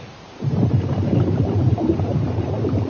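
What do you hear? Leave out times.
Scuba diver breathing through a regulator underwater: two long gurgling rushes of exhaled bubbles, with a shorter, quieter hiss between them.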